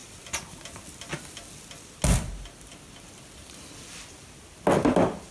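A single sharp knock about two seconds in as a plastic squeeze bottle is set down on the table, then a quick cluster of three or four clattering knocks near the end as a spatula is laid down; a few faint clicks before.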